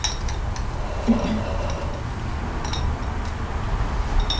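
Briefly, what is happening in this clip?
Glass crystal pendants of a chandelier clinking lightly as it is handled: a few scattered, faint ticks and tinkles with a brief ringing tone, over a low room hum.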